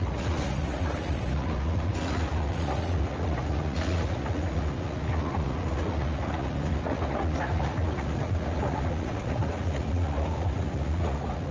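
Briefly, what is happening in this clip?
Escalator running.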